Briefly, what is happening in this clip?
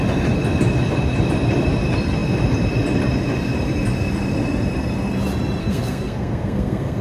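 New York City subway train running along the track.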